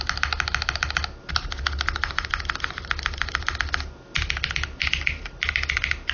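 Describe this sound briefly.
Fast touch-typing on a YC66 keyboard with lubed Cotton Candy light tactile switches and Artifact Noir keycaps: a rapid stream of keystrokes at about 114 words a minute.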